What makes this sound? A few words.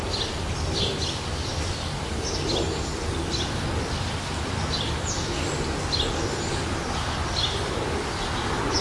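birds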